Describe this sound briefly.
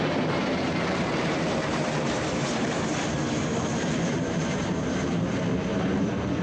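Airbus A321 airliner's jet engines at takeoff power as it climbs out overhead and away.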